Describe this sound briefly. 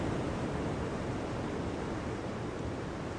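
CWS automatic seat-cleaning toilet running its cleaning cycle: a steady rushing, water-like noise that swells and eases a few times.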